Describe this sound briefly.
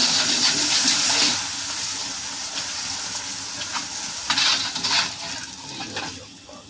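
Puris for panipuri deep-frying in a kadhai of hot oil.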